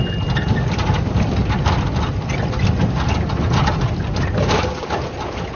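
Low rumble of a moving vehicle and wind on the microphone over a rough gravel road, with irregular rattling and clicking throughout. The rumble eases a little about five seconds in.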